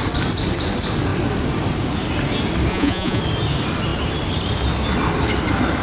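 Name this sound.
bird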